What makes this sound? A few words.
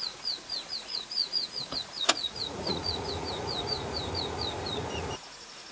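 bird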